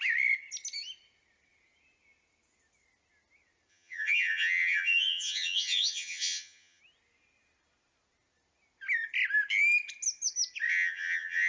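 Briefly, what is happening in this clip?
Eurasian blackbird singing.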